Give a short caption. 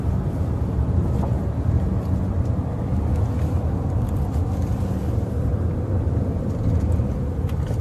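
Cabin noise inside a moving Chrysler Pacifica minivan: a steady low rumble of road noise as it drives on a city street.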